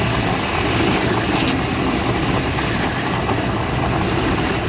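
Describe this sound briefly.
Steady running noise of a limited express electric train (JR West Thunderbird) heard from inside the passenger car, with a few faint clicks now and then.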